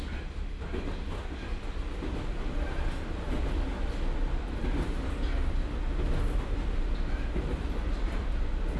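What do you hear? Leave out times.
Running noise inside a JR West KiHa 47 diesel railcar with a Komatsu engine and KTF3335A transmission.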